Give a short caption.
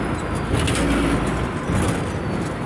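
Bus engine running, heard from inside the cabin over city traffic.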